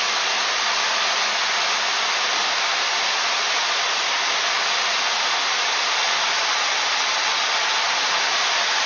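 Steady cabin noise of a single-engine Cessna in flight, engine and airflow blended into an even hiss with little deep rumble.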